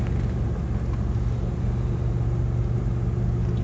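Vehicle engine running steadily at low speed, a constant low hum heard from inside the cab.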